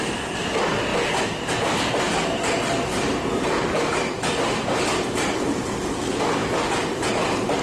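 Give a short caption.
Meitetsu 3300 series electric train pulling away and running past: the traction motors whine, with changing pitch as it speeds up, and the wheels click over the rail joints.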